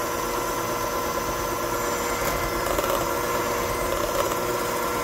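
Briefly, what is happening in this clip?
Electric hand mixer running steadily, its wire beaters whisking a runny egg and oil batter in a glass bowl.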